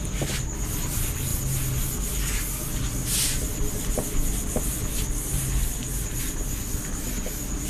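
Cloth duster wiping marker writing off a whiteboard: a series of rubbing, swishing strokes, the strongest about two thirds of the way through. A steady high-pitched whine sits under it throughout.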